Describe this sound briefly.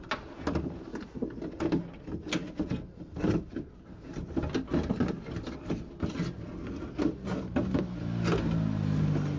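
Renault Megane power door lock assembly and its cables handled and worked out of the metal door shell: irregular plastic clicks, knocks and rattles.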